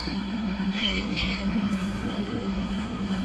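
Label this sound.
kitten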